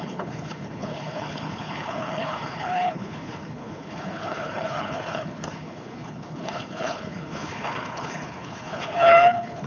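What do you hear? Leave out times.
Steady wind and sea noise.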